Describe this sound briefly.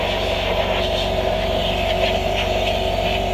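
Compressed air blasting from a blow-gun nozzle onto refrigerator condenser coils to clear the dust.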